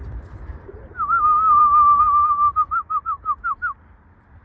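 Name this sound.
whistling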